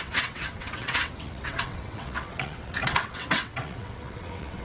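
Scattered light metallic clinks and knocks in a few short clusters with pauses between, metal fittings rattling as a person steps down and moves about on a balcony beside a steel-cable safety grill.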